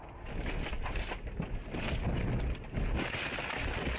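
A car crashing off the road through brush and trees: a dense run of scraping, cracking and knocking as branches and undergrowth hit the car's body.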